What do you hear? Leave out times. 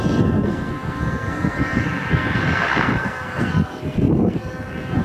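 High-revving engines of radio-controlled model airplanes flying overhead: a steady, high-pitched drone of several tones that waver slightly in pitch as the models turn and pass. Low, irregular rumbling runs underneath.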